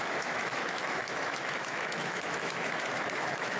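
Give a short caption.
Large audience applauding, a dense, steady clatter of many hands clapping.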